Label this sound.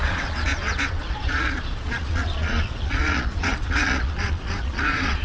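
goose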